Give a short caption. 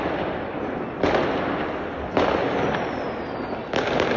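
New Year fireworks and firecrackers going off: about a dozen sharp bangs at irregular intervals over a continuous background din.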